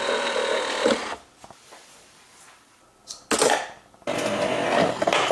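A small motorised machine running in two steady whirring stretches of about a second and a half each, with sharp clicks and a short clattering burst between them, then stopping.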